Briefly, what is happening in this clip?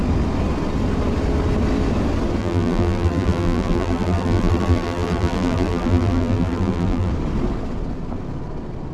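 Race car engine under hard acceleration on a circuit, its pitch climbing steadily through the revs several times and dropping back between climbs, over heavy wind and tyre rumble.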